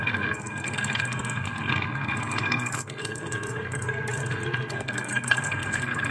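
Glass marbles rolling down a wavy groove in a wooden slope: a steady rolling rumble with many small clicks as they knock against the wood and each other.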